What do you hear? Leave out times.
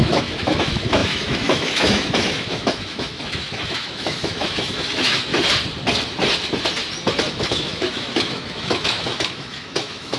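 Passenger train running, heard from an open carriage doorway: a steady rumble with wheels clacking over the rail joints.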